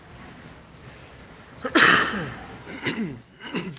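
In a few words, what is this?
sneeze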